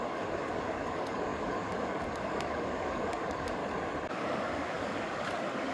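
Steady rush of a shallow stream running over stones, with a few faint ticks through it; the sound drops out for an instant about four seconds in.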